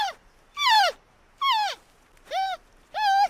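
Giant panda calling: a run of five short, high-pitched calls about one a second, each holding its pitch and then dropping away at the end.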